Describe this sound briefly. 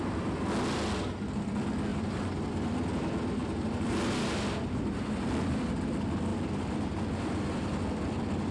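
Drag car's big engine idling loud and steady while staged at the line, with five short rushing bursts that break over it at uneven intervals.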